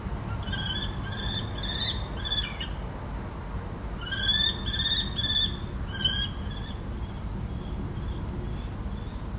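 Common kestrel calling: two runs of sharp, repeated high "kee" notes, about two notes a second, the first starting about half a second in and the second about three and a half seconds in.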